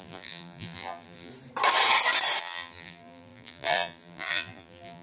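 Objects handled and clattered close to the microphone: a rattling, rustling burst about a second long starting nearly two seconds in, then a few sharp clicks.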